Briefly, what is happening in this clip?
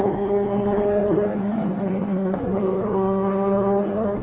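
Triumph Street Triple RS 765 cc inline three-cylinder engine running through an Akrapovic slip-on exhaust, heard onboard while riding over wind rush.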